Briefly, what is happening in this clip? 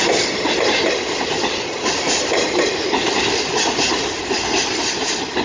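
Koki container flat wagons of a freight train rolling past, their wheels clattering over rail joints in clusters of sharp clacks over a steady rumble.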